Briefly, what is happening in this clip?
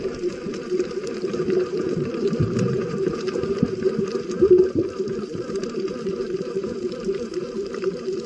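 Underwater sound picked up by an action camera in its waterproof case: water sloshing and knocking against the housing.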